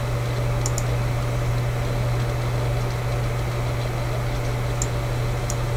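Steady low hum with hiss from the recording setup, with a few faint clicks: two close together about a second in and two more near the end.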